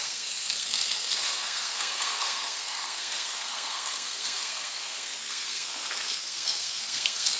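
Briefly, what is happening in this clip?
Water spraying from a handheld shower head onto the bottom of a bathtub and its rubber bath mat: a steady hiss of spray that swells briefly now and then.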